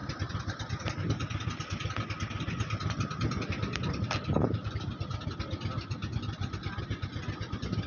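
Engine of a motorized outrigger boat running steadily under way, with a fast, even low pulsing. A single sharp click comes about halfway through.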